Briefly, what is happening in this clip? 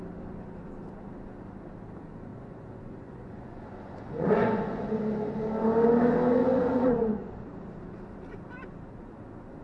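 Nissan 370Z's 3.7-litre V6 with a custom exhaust, heard from inside the cabin while driving.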